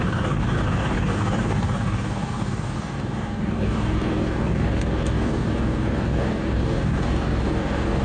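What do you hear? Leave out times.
Tata Ace Zip mini truck's small diesel engine running while driving, heard from inside the cab.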